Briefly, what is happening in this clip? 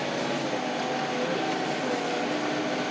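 Heavy machine's engine and hydraulics running steadily while it moves, with a faint whine that drifts slightly in pitch.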